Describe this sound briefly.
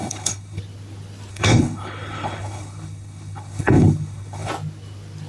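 Metal clunks from the hand-operated starter-motor reverser unit being pushed down and let back on its pivot, tensioning and slackening its V-belt drive.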